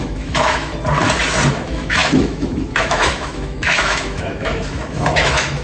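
Hands squishing and kneading a wet raw meatball mixture of ground meat, ricotta and breadcrumbs, in irregular squishy strokes about once a second.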